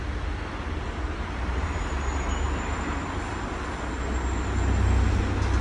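Steady low rumble and hiss of road traffic, swelling a little near the end, with a faint high-pitched whine for a few seconds in the middle.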